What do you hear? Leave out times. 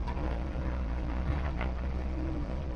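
JCB 3DX backhoe loader's diesel engine running steadily as the backhoe digs.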